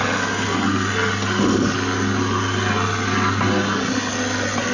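Small electric boilie-dough mixer running steadily, its motor humming as the six mixing fingers turn egg-and-base-mix dough in a stainless pot. A dull knock comes a little under two seconds in, and a sharp click comes later.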